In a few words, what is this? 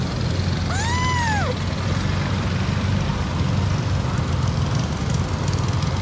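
kitten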